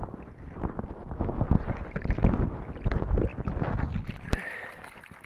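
Water sloshing and splashing irregularly around a person in the water holding on to the side of a folding kayak, with small knocks on the hull; it settles a little near the end.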